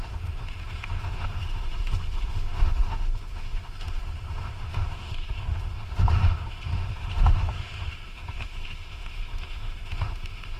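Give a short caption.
Dog-pulled kick scooter rolling along steadily, its wheels and frame giving a continuous rumble and rattle. A few sharp knocks break in.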